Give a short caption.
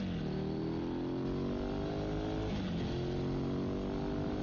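Ducati Scrambler Desert Sled L-twin with a full Termignoni exhaust accelerating hard, rising in pitch through the gears with several upshifts.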